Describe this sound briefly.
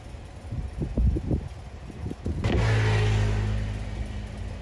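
A few light clicks.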